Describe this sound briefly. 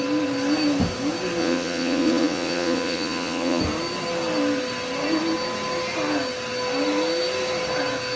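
Red upright vacuum cleaner running on carpet: a steady motor whine.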